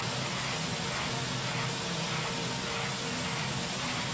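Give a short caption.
Steady hiss of venting gas around the space shuttle's main engines on the launch pad, with a faint steady tone underneath that drops out a few times.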